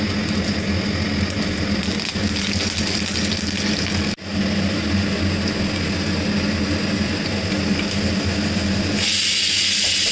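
Kitchen mixer grinder running with a steady motor hum and a gritty grinding crackle. It cuts out for a moment about four seconds in, turns brighter and hissier near the end, then switches off abruptly.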